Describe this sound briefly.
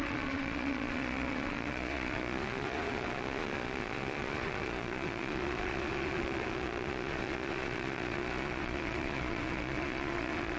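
Four Emax RS2205 2600kV brushless motors of a 5-inch FPV quadcopter spinning 5x4-inch propellers: a steady whine over a continuous rush of noise.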